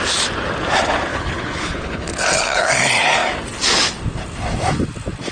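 A small utility cart towing a loaded two-wheel trailer drives past, its running gear and the trailer rattling and scraping over the asphalt, with irregular knocks.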